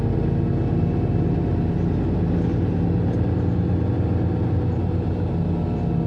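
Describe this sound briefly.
Mercedes-Benz O530 Citaro city bus's diesel engine idling steadily while the bus stands at the stop.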